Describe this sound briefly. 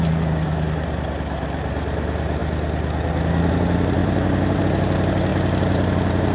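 Diesel engine of a Mercedes-Benz 8x8 four-axle trial truck working under load as it crawls over dirt mounds.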